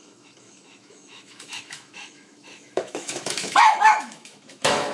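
A pug barking: a burst of excited barks about three seconds in and another sharp bark near the end, after a few seconds of faint ticking.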